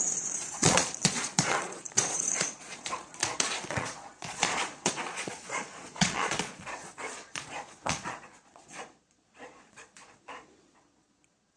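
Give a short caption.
Basset hound barking and whimpering as she pounces and paws at a spinning top on a hard floor.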